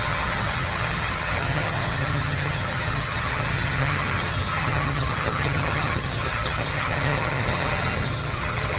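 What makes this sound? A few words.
diesel engine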